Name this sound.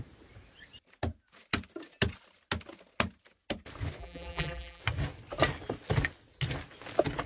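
pickaxe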